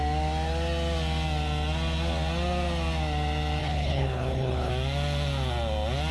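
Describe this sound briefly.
Cat 306 mini excavator's diesel engine and hydraulics working under load, the pitch rising and falling as the load changes.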